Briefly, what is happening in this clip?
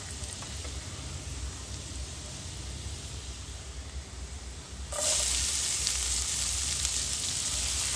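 Chopped garlic frying gently in oil and butter in a nonstick pan, stirred with a spatula, with a few light clinks of the utensils on the pan.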